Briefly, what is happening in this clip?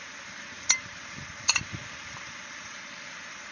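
Large pot of onions, tomatoes and whole spices cooking in butter and oil on an outdoor stove: a steady hiss, with a few sharp clicks.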